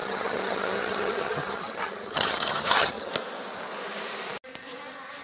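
Many honey bees buzzing in a steady swarm around an open hive box worked without smoke, with a few short handling rustles one and a half to two and a half seconds in. The sound cuts out for an instant near the end, then the buzzing carries on.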